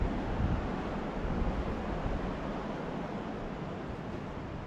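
Steady rushing of the Shumak, a fast mountain river, with a low wind rumble on the microphone in the first second or so. The rush grows slightly fainter toward the end.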